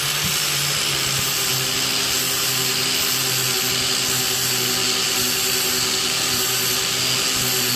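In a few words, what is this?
angle grinder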